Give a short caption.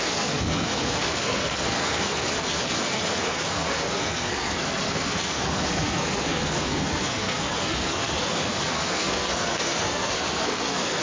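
Steady rain falling on leaves: an even hiss of many drops.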